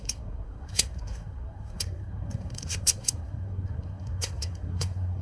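Knipex Cobra 10-inch water pump pliers being worked open and shut by hand: several sharp metallic clicks at irregular intervals from the jaws and joint.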